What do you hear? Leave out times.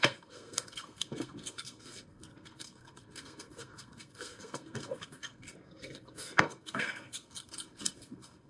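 Eating at a table: scattered light clicks and taps of chopsticks against ceramic bowls and peanut shells being cracked open by hand.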